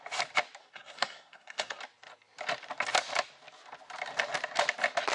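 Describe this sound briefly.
Irregular clicking and rattling of hard objects being handled.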